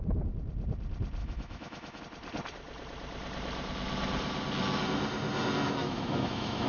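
A shouted 'Pancake!' voice clip, played in reverse and heavily distorted by stacked audio effects into a harsh, rapid stuttering buzz. It drops in level about one and a half seconds in and builds back up.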